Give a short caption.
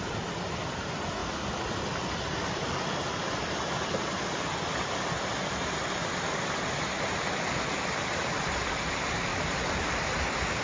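Small waterfall pouring down a mossy bank and splashing into a pool.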